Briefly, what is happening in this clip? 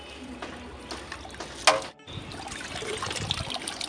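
A ladle stirring rice and moong dal through water in a large metal pot, with sloshing and trickling. There are a few knocks of the ladle against the pot.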